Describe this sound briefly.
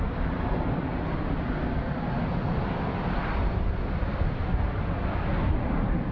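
Dassault Falcon 2000 business jet's twin turbofan engines spooling up to takeoff power.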